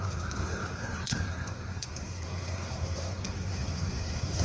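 A sharp click about a second in and a fainter one shortly after, over a steady low background hum.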